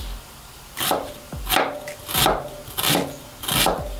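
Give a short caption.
Cleaver-style kitchen knife chopping an onion on a cutting board: seven sharp knock-and-crunch strokes, a pause after the first.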